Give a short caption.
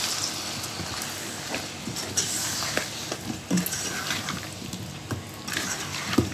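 Potatoes, tomatoes and spices frying in oil in a non-stick pan, sizzling steadily while a spatula stirs them, with occasional taps and scrapes of the spatula against the pan.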